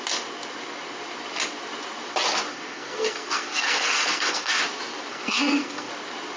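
Cardboard cereal boxes being handled and shifted: a few scattered taps and a stretch of rustling around the middle.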